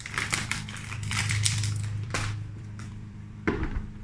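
A bag of nutritional yeast crinkling as it is handled, over a steady low hum. Near the end there are a couple of plastic knocks as the blender lid is pressed onto the jar.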